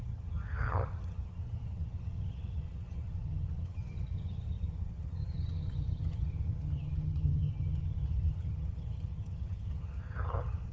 Königsheide, Berlin - forest ambience at the pond
4:00 a deep drone, raindrops, frogs, first birds
Deutschland, 23 May 2020, 04:00